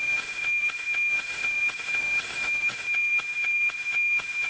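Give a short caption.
NOAA 19 APT weather-satellite signal, FM-demodulated from a software-defined radio.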